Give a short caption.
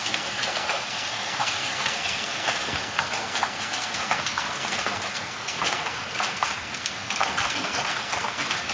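Hailstorm downpour drumming on corrugated sheet-metal roofs: a dense, steady patter of countless fine taps that does not let up.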